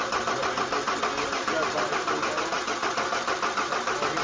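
The diesel engine of a mini tractor puller cranking over on its starter during a cold start, with even, rhythmic pulses; it has not yet caught and run.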